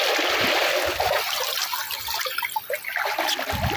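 Small sea waves washing and trickling among shoreline rocks, swelling about half a second in, with a few low thumps.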